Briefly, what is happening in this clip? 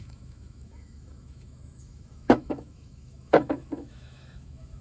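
Potatoes being dropped into a bucket.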